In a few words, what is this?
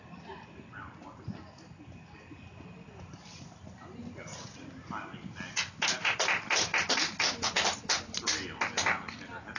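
clapping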